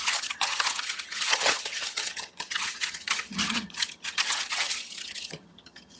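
Clear plastic packaging crinkling and crackling as it is handled: the film wrapped over a diamond painting canvas and small plastic bags of drills. It goes quiet for about a second near the end, then starts again.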